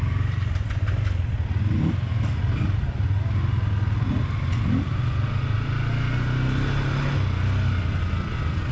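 Yamaha R15 V3's 155 cc single-cylinder engine running as the bike rides off at low speed, a steady low engine note with a few brief rises in pitch as the throttle is opened.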